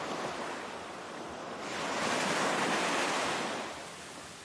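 Rushing sound of a wave washing in: a steady hiss that swells about two seconds in, peaks and then fades away.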